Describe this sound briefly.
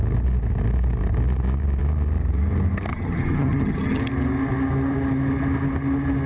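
Snowmobile engine running loud and hard while climbing a snowy slope, heard close up from the back of the sled.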